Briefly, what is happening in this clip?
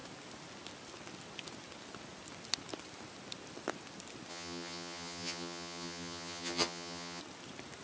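Wood campfire burning.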